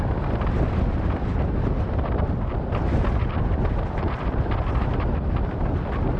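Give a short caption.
Strong sea wind buffeting the microphone: a steady, heavy low-pitched rush of noise, with a few brief brighter swells of hiss.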